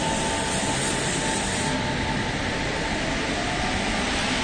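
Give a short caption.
Lyon MPL75 rubber-tyred metro trains running through the station, a steady rumble throughout.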